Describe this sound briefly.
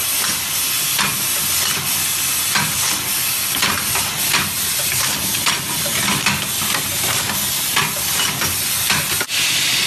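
Lotion pump inserter machine running at about 60 bottles a minute.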